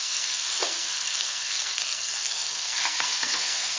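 Hot oil tempering of dried red chillies and curry leaves sizzling steadily as it is poured from a small pan onto a chickpea curry, with a few light clicks of the pan and spoon about three seconds in.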